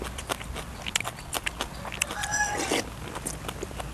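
Close-up eating sounds: wet chewing and lip-smacking, a steady run of small sharp clicks as a mouthful of soft chicken egg yolks is chewed. A brief higher-pitched sound lasting under a second comes about two and a half seconds in.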